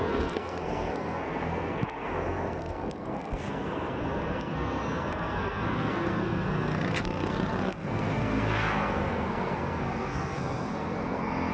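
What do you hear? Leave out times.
Steady motor-vehicle engine and traffic noise, with a few brief knocks.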